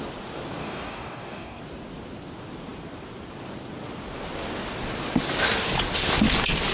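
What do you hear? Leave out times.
Steady wash of wind and sea waves.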